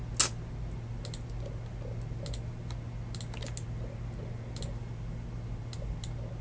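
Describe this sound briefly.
Computer keyboard being typed on in short, scattered runs of key clicks.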